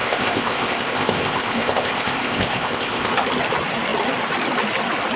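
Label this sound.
stream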